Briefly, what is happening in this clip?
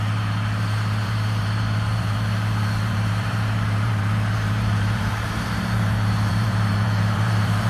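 MTZ-1221 tractor's six-cylinder diesel engine running steadily under load while pulling a disc implement through soil, growing louder as the tractor approaches.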